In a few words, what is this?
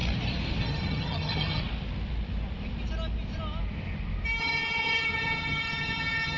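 horn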